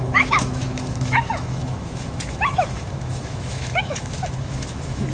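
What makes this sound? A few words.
dog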